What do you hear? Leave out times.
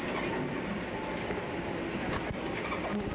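JR 415 series electric train running and slowing under braking, heard from inside the car: a steady rumble of wheels on rail with a low hum and a few sharp clicks.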